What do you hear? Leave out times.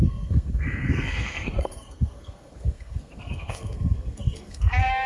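Goats and sheep of a grazing flock bleating, several separate wavering calls scattered through, over a low rumbling noise.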